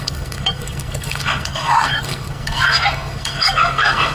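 Metal ladle stirring grated coconut into a large metal pot of liquid: sloshing, with sharp clinks of the ladle against the pot several times.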